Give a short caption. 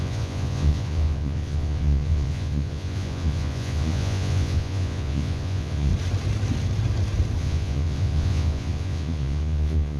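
A car driving through heavy rain, heard from inside the cabin: a steady low rumble of the car and its tyres on the wet road, with the hiss of rain on the body and windshield.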